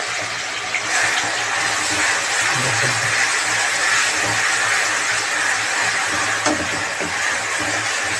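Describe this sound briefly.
Onion, ginger and garlic paste sizzling in hot oil in a kadai.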